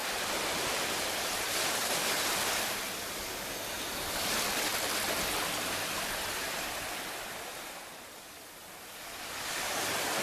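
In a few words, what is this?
rushing noise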